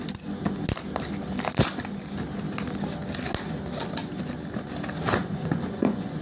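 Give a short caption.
Cardboard packaging torn and handled by hand, crackling and crinkling with many sharp clicks.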